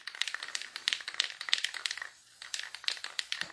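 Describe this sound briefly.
Aerosol can of disc brake quiet spraying onto the backs of brake pads.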